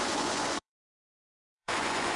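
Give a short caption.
Istobal M'Nex 25 rollover car wash gantry running, a loud steady rushing noise of air or water jets over the car.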